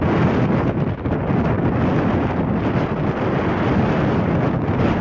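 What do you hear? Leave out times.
Wind buffeting the microphone.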